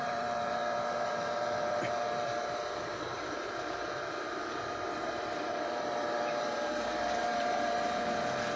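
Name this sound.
machine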